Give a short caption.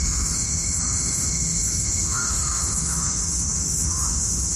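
Woodland ambience: a steady, high insect drone.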